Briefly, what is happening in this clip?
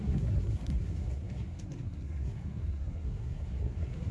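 Cabin noise of a Boeing 777-200 rolling along the runway: a heavy, steady rumble from the engines and wheels, with a steady engine tone and a fainter whine that falls slowly in pitch.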